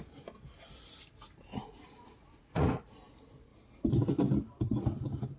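Wooden lid of a Victrola record player being lowered as its folding lid stay is released, with faint rubbing and creaking, then shutting with one sharp knock about two and a half seconds in.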